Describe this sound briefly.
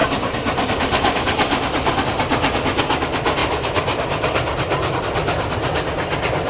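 Steam locomotive 5910, a NSWGR 59 class 2-8-2, working a passenger train, its exhaust beating in a rapid, steady rhythm as the train runs past.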